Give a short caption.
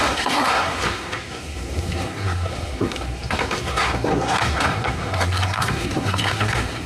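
Carbon-fibre tank cover and plastic fuel tank being handled, clicking, knocking and scraping together as the cover is tried in place.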